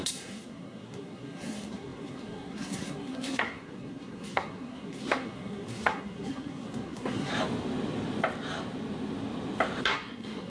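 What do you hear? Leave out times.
Kitchen knife cutting vegetables, including broccoli, on a wooden cutting board: scattered, irregular sharp knocks of the blade against the board over a steady low background hum.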